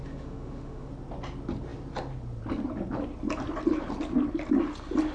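Wort being stirred vigorously with a spoon inside a fermenter keg, the liquid sloshing and swirling to aerate it for the yeast; the sloshing starts about halfway in and grows louder, with small clicks of the spoon.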